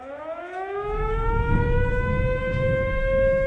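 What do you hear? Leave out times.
Outdoor storm warning siren winding up from a low pitch to a steady wail.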